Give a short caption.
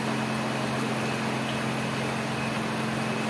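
Heavy rain falling steadily, a continuous even hiss, with a steady low machine hum underneath.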